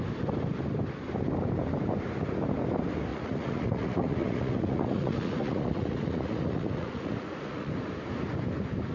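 Sea surf breaking and washing over coastal rocks, a steady rushing noise, with wind buffeting the microphone.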